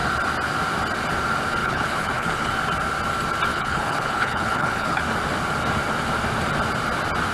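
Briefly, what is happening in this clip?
Motor scooter riding at steady speed, heard from its handlebar: a continuous mix of engine, road and wind noise with a steady whine over it.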